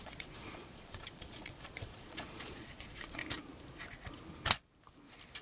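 Hands reloading a small plastic toy net launcher: soft rustling of the cloth net and light clicks of plastic parts being handled, with one sharp click about two-thirds of the way through.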